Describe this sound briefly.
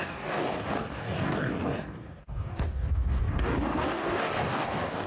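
F-35 fighter jet's afterburning turbofan flying past, loud jet noise with a rough crackle.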